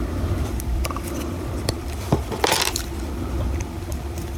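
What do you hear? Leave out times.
Plastic parts of a Transformers Siege Chromia action figure clicking and scraping as it is transformed by hand: a few faint clicks.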